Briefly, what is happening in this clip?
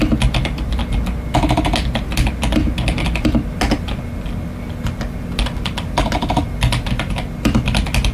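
Typing on a Womier K87 mechanical keyboard fitted with lubed Gateron Brown tactile switches and PBT cherry-profile keycaps.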